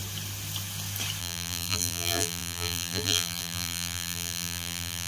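Green chillies, peanuts and dals sizzling in hot oil in a kadai while a metal spoon stirs them, scraping and clinking against the pan a few times midway, over a steady low hum.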